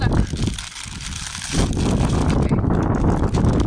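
Wind buffeting the microphone in strong gusts, easing briefly about a second in, with a crisp packet rustling and crinkling as the bag is handled. A short vocal sound right at the start.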